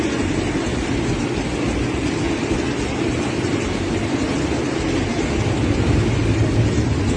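Hail and heavy rain falling steadily on wet pavement, a dense, unbroken noise.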